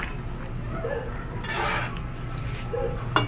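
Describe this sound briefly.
Metal spatula scraping and clicking against a frying pan as pieces of braised pork in sauce are stirred and turned, in a few separate strokes.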